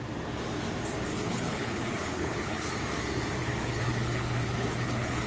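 Semi truck's diesel engine idling steadily, with a low hum that grows stronger about four seconds in.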